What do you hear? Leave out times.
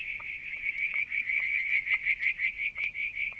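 A night chorus of calling animals.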